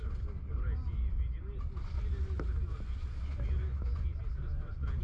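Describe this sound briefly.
Passenger train coach running at speed, heard from inside the carriage: a steady, deep rumble of wheels on the rails.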